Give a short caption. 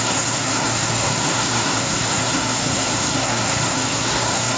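Small engine of a Takakita SW1100W self-propelled crawler bale wrapper running steadily while it turns a round bale of rice silage and wraps it in stretch film.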